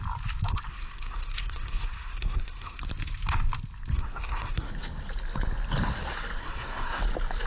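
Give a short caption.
Underwater sound picked up by a diving camera.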